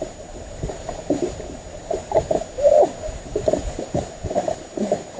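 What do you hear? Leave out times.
Lake water lapping against an aluminium boat hull in small, irregular slaps.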